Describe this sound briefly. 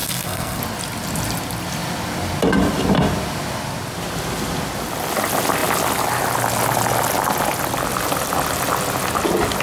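Pot of chicken and mussel soup on a gas stove: liquid sloshing over a steady low hiss.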